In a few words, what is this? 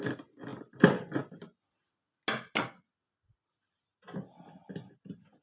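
screwdriver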